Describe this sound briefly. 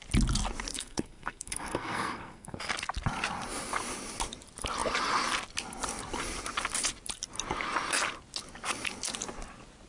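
A person chewing and biting food while eating with his hands, in short irregular bursts of mouth and food sounds.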